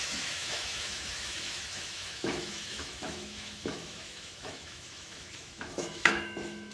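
Chopped tomato sizzling in oil and spice paste in a metal kadai while a wooden spatula stirs it. The sizzle slowly dies down, and the spatula scrapes and knocks against the pan a few times, loudest near the end.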